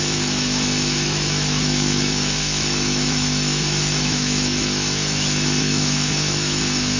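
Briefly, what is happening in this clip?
Steady electrical hum with a thin high whine above it, swelling gently in a slow, even rhythm. It is interference on a wildlife nest-camera's audio feed.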